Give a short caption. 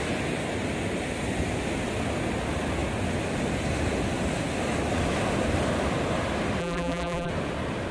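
Ocean surf breaking and washing up a sandy beach.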